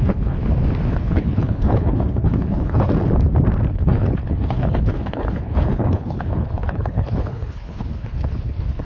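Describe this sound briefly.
Horses cantering on a sandy dirt track, their hoofbeats mixed with heavy wind rush on the microphone of a camera worn by one of the riders.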